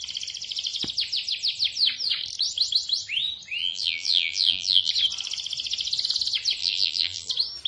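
Domestic canary singing, high-pitched: runs of repeated downward-sliding notes alternating with very fast rolling trills.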